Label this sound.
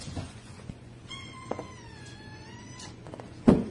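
kitten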